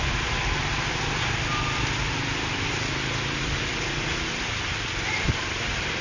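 Steady rain falling on a wet concrete pier, with one brief thump about five seconds in.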